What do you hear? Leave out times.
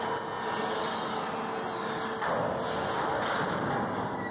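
Rubber-tyred gantry crane running as it lowers its container spreader.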